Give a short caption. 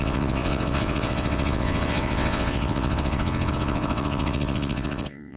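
Small engine of a motorized outrigger fishing boat running steadily under way, with a rapid, even firing beat.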